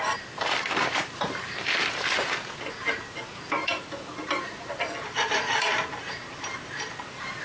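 Irregular metal clinks and taps of a wrench and hand tools working the bolts of a steel over-the-tire skid steer track, with the sharpest clink about five and a half seconds in.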